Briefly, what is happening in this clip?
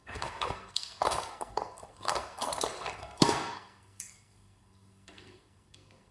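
Hand tools clattering and clinking as someone rummages through a plastic toolbox, in two spells of rattling with sharp knocks.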